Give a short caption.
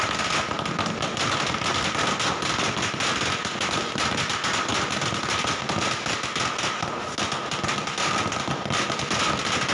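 A long string of firecrackers going off in a dense, unbroken run of rapid cracks, loud throughout.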